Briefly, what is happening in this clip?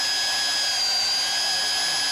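Magnetic core drill's 1100 W motor running under load, driving a 50 mm broach (annular) cutter into steel plate. It makes a steady whine whose pitch sags a little while the cutter is fed.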